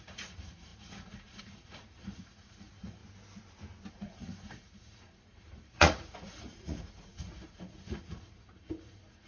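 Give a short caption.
Antibacterial wipe rubbing over a ceramic toilet and its plastic seat, with occasional knocks as the seat and lid are handled.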